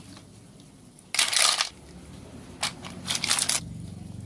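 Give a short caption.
Tulya clam shells clattering against each other and the metal basin as they are stirred in water, in several short bursts of clinking.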